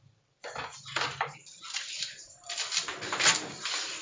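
Kitchen knife chopping greens on a wooden cutting board: quick irregular knocks, about three a second, starting about a second in after a brief silence.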